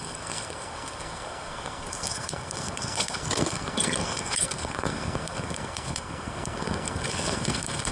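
Freshly lit kindling fire of split wood and feather-stick shavings crackling in a Dakota fire pit. Sharp, irregular pops and snaps come thickly from about two seconds in and thin out near the end.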